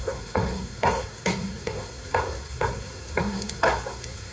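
Wooden spoon stirring chopped onion in oil in a stone-coated non-stick frying pan, knocking against the pan about twice a second. A faint sizzle of the onion frying runs underneath.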